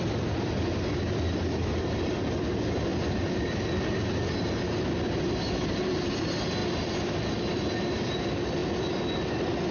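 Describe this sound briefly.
Cars of a mixed freight train rolling past on steel wheels: a steady, loud rumble of wheels on rail, with faint thin high squeals from the wheels.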